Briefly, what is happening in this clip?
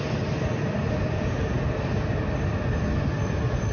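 E5 series Shinkansen train arriving along the platform and slowing down.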